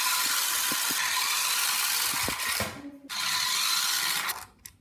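Small electric motor and plastic gears of a 1:24 scale RC toy car running with a steady high-pitched mechanical whir as it drives. It cuts out briefly about three seconds in, starts again, then stops near the end with a couple of clicks.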